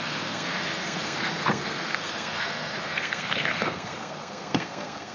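Heavy tropical rain falling steadily, with a steady high-pitched insect buzz that stops about three and a half seconds in, and a few scattered knocks.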